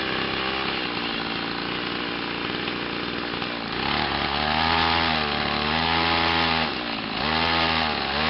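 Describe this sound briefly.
A 49cc two-stroke pocket bike engine on a homemade chopper bicycle, buzzing under way.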